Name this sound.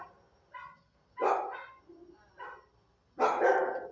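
dog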